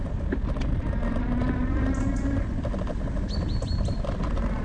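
Steady rumble of riding noise, wind and tyres, picked up by a GoPro on a moving e-bike, with a faint whine between about one and two and a half seconds in. A bird chirps four quick times about three and a half seconds in.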